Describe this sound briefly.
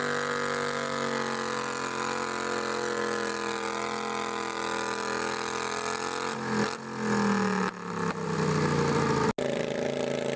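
Garden tractor engine running loud and steady.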